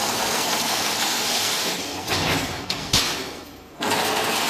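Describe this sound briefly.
Semi-automatic chain link fence machine running, a steady mechanical whirr as it forms the wire.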